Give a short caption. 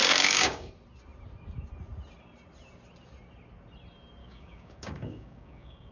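Cordless drill driving screws through corrugated tin roofing into wooden framing.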